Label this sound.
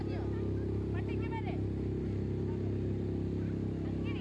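motorboat engine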